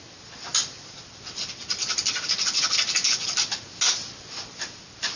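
Painting supplies being handled: a run of quick, scratchy rubbing strokes for about two seconds, then one sharp click and a few lighter clicks near the end.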